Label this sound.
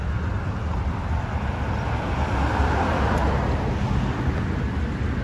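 traffic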